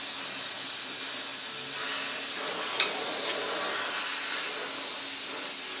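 Gas brazing torch flame hissing steadily as it heats the bridge joint on a steel bicycle frame's stays, with a light tick about three seconds in.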